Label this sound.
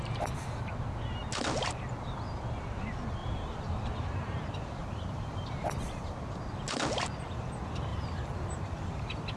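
golf shot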